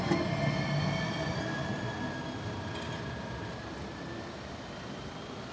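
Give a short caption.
A Twisto low-floor tram passing close and pulling away on a curved track.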